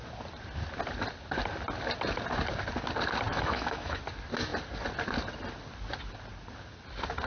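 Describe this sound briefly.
Mountain bike rolling over rocky, leaf-strewn forest singletrack: tyre noise on rock and dry leaves, with frequent sharp clicks and knocks as the bike jolts over bumps.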